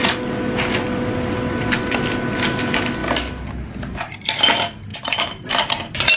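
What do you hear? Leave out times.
Kitchen utensils tapping and clattering on dishes over a steady hum.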